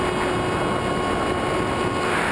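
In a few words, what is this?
model airplane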